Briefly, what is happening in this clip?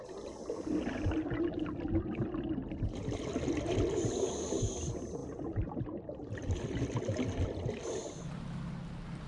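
Scuba diver breathing through a regulator underwater.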